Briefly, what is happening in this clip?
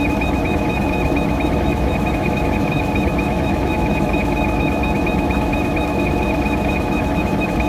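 CO2 laser engraver running through an engraving job on a metal tumbler turned by a rotary attachment: a continuous even mechanical drone with a steady high whine from the machine's motors and fans.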